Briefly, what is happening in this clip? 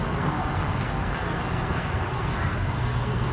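Outdoor ambience.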